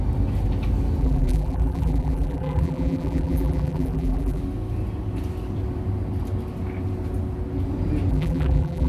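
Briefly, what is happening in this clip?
Cabin sound of a MAN NG 313 Lion's City articulated city bus under way: a steady low rumble from the engine and running gear that swells and eases as the bus speeds up and slows, with scattered rattles.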